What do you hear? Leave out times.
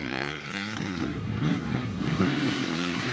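Several motocross dirt bikes riding the practice track, their engines revving up and dropping back again and again as they accelerate and shift, with more than one bike heard at once.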